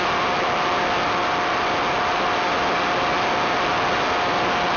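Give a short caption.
Multiplex Easystar's electric pusher motor and propeller running steadily in flight, heard through the onboard microphone.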